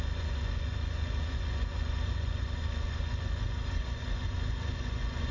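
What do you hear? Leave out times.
Honda NC750X's parallel-twin engine running steadily at road speed, recorded from on the bike.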